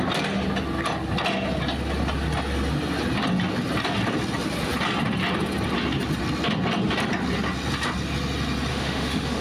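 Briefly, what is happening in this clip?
Hitachi hydraulic excavator's diesel engine running steadily under digging load, with scattered knocks and scrapes from the bucket working into soil and rocks.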